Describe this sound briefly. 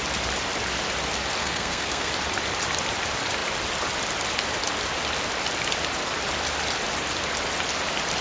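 Steady rain falling on leaves: an even hiss with faint scattered drop ticks.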